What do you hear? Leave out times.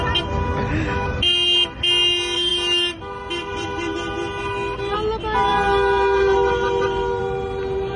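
Car horns of a passing convoy honking: runs of short, quick toots and long held blasts, from several horns at different pitches.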